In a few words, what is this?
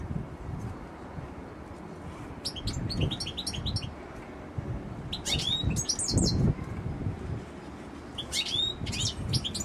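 goldfinch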